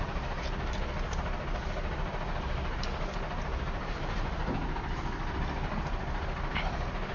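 A few light metal clicks as a ratchet strap's buckle and webbing are handled and threaded, over a steady low rumble.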